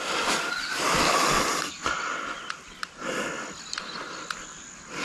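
Soft rustling footsteps creeping over dry sand and leaf litter, with several small sharp clicks of twigs or gear scattered through.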